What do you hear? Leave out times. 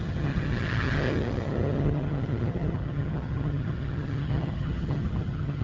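Surf breaking and washing over sea rocks, with strong wind buffeting the microphone in a low rumble.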